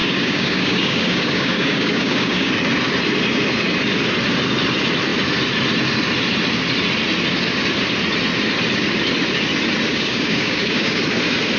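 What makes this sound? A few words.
freight train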